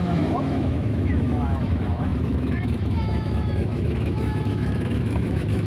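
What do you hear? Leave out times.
Drag-racing cars' engines running loudly at the starting line as a steady low drone.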